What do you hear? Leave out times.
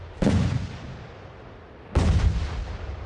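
160 mm Italian cylinder shell firework breaking in the air.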